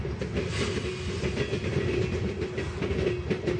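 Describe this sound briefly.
Coal hopper cars of a freight train rolling past: a steady rumble of steel wheels on rail.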